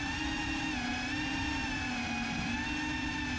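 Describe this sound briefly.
Small FPV quadcopter's motors and propellers whining steadily in flight, heard close up from the onboard camera; the pitch wavers slightly up and down as the throttle shifts.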